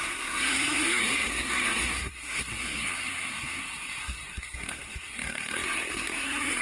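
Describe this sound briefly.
Dirt bike engine revving up and down continuously while being ridden, heard from a helmet-mounted camera, with a low wind rumble on the microphone.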